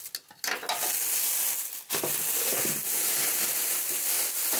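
Thin plastic shopping bag rustling and crinkling as a hand rummages inside it, starting about half a second in and continuing steadily.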